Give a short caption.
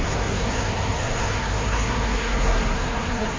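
DJI Mavic Pro quadcopter's propellers whirring as it spins up and hovers.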